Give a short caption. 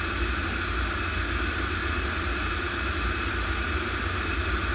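T-33 jet trainer's turbojet engine running at taxi power with the canopy open: a steady high whine over a low rumble.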